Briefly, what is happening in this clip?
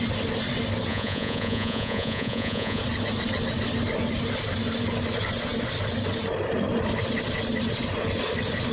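Old Craftsman wood lathe running while sandpaper is held against the spinning maple cup: a steady rubbing hiss over the lathe's steady hum.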